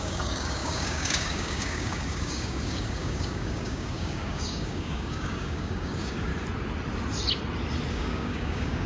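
Calico cat purring on a lap, a steady low rumble close to the microphone, with a few faint high chirps over it.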